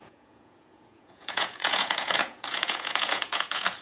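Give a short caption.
Crinkling and crackling handling noise: a few short bursts.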